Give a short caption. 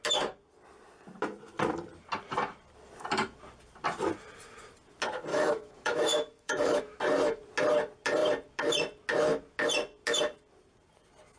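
Fine hand file stroked back and forth across the steel tip of a flat-blade screwdriver held in a vise, squaring off its rounded-down end.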